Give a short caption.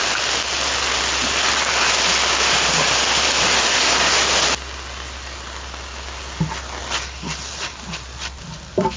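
Frying in a large cast-iron cauldron-lid pan.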